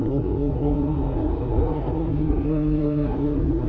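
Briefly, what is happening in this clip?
A 1000cc inline-four superbike engine pulling in third gear as the bike accelerates. Its note climbs steadily.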